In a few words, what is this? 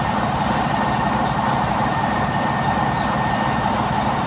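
diesel locomotive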